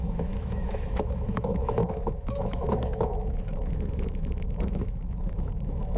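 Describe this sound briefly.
Wind rumbling on the microphone of a bicycle ridden in an offroad race, with the bike clicking and rattling over rough ground.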